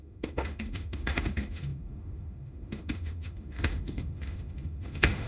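Typing on a computer keyboard: irregular keystroke clicks in short runs, with a brief pause about one and a half seconds in.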